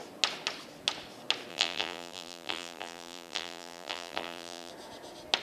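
Chalk writing on a chalkboard: a string of sharp, irregular taps with faint scratching between them, about two or three a second, as a word is chalked onto the board.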